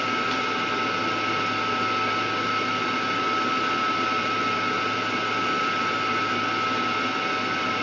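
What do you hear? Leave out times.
Mini laser repair machine and its fume extractor running steadily: an even fan whir with a constant high whine over it.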